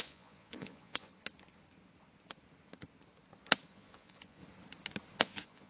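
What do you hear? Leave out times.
Wood campfire crackling: scattered sharp pops and snaps at irregular times, a few of them loud.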